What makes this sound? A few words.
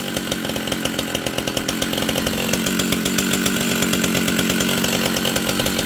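chainsaw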